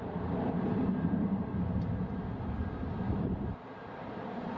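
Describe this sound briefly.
Jet engines of an Airbus A320-family airliner running loud and steady as it rolls out after touchdown on a rain-soaked runway, mixed with rain and wind noise.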